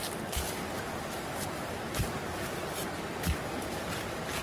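Three sharp knocks, a second or so apart, with a few fainter ticks between them, over a steady background hiss.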